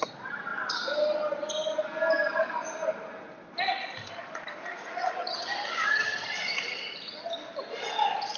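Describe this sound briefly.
Basketball game play on a hardwood gym floor: a basketball bouncing in irregular knocks, with players and spectators calling out in the hall.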